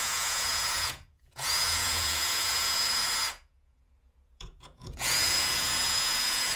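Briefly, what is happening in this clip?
Makita cordless drill spinning a 5.2 mm round chainsaw file against a saw-chain tooth, grinding the cutter.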